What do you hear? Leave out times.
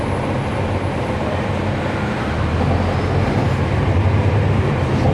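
A 2011 NABI 416.15 transit bus under way, heard from inside the cabin: its Cummins ISL9 diesel engine, driving a ZF Ecolife six-speed automatic, runs with steady road noise.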